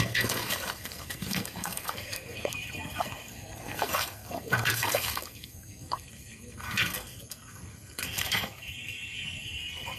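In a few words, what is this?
water splashing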